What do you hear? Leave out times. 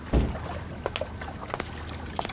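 A bunch of keys jangling.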